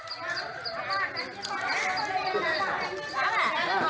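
Several people talking at once in the open, indistinct, their voices louder in the second half.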